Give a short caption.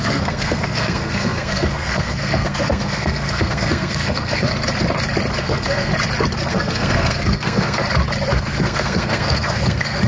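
Water pouring steadily from a large plastic jug into a tub.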